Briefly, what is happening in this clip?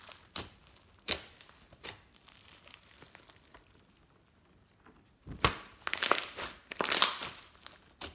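Hands kneading, stretching and squeezing slime packed with glitter, sequins and small beads, making a run of irregular crackles and squishes.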